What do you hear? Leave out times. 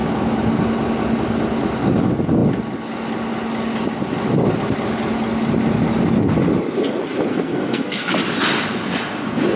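EMD GP9 diesel locomotive with a 16-cylinder 567 engine running off to one side, a steady drone. Several separate clunks break in.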